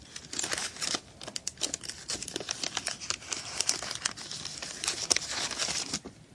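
Paper-and-foil wrapper and cardboard sleeve of a chocolate bar crinkling and tearing as the bar is unwrapped by hand, a dense crackly rustle that stops about six seconds in.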